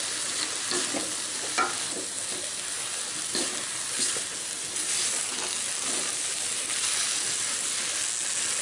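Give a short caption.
Papaya leaves stir-frying in oil in a metal wok: a steady sizzle, with scattered knocks and scrapes as a wooden spatula turns the greens against the pan.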